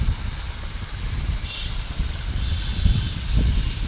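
Wind buffeting the microphone of a moving motorcycle, a steady low rumble, with the road and engine noise of the ride underneath.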